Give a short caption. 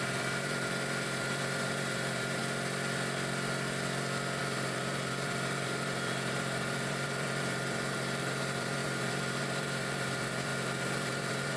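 Quincy two-stage, 80-gallon cast-iron air compressor, its V-twin pump driven by a 5 hp electric motor, running steadily. An even mechanical drone that does not change in pitch or level.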